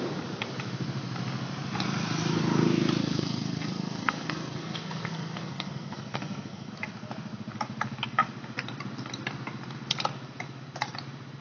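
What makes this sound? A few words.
hockey stick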